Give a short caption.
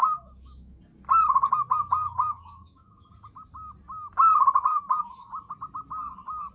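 Zebra doves (perkutut) cooing in repeated bursts of quick, staccato notes.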